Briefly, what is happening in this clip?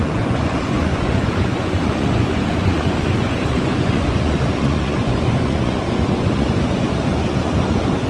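Ocean surf washing steadily, with wind rumbling on the microphone.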